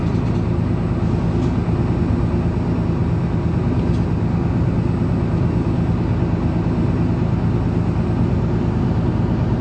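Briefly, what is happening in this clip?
Mercedes-Benz articulated city bus heard from inside while under way: a steady low drone of drivetrain and tyre noise.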